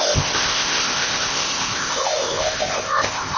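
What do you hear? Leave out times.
Water pouring steadily from an artificial rock waterfall into a stone basin, an even splashing hiss.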